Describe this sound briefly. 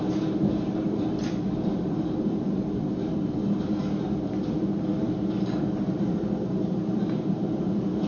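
A steady low hum, with a few faint clicks and knocks scattered through it.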